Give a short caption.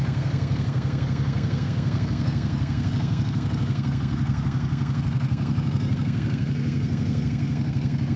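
Ducati Multistrada 1260 Enduro's 1262 cc Testastretta V-twin engine idling steadily.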